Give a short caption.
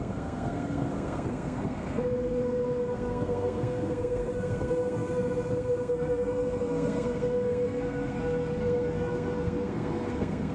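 White SBB electric passenger train running along the platform close by, its rumble of wheels and running gear growing louder.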